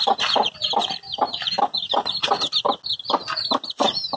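A mother hen clucking steadily in short low clucks, about three or four a second, while her chicks peep continuously in high, wavering chirps.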